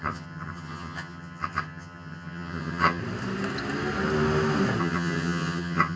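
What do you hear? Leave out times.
Irregular metal clinks and scrapes of a wrench working the threaded pipe union on a small peripheral water pump's outlet during installation.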